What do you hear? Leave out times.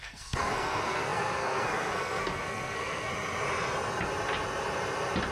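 Heat gun blowing steadily to warm a cooled subframe bushing, broken by several short, louder bursts of a hammering power tool.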